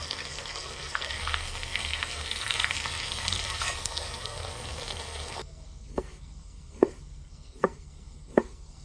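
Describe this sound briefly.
A knife slicing through a tomato on a wooden board, with a few sharp taps of the blade.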